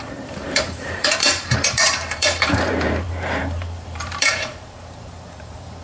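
Metal plumbing fittings clinking and scraping as the water-supply line's nut is handled and threaded onto the bidet's fitting: a run of small clicks and scrapes for about five seconds, then only a faint click or two.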